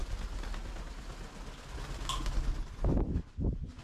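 Wing beats of a green Amazon parrot flying right past the microphone, a loud, rumbling rush of air. A brief high note comes about two seconds in.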